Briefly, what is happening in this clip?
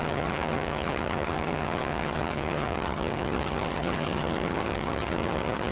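Onboard sound of a racing kart at speed: its small engine, about 9.6 horsepower, runs steadily under a heavy rush of wind noise on the kart-mounted camera's microphone.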